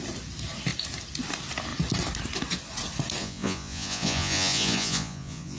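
Goats' hooves stepping and scuffing on dirt and gravel: irregular clicks and knocks, the loudest about two seconds in.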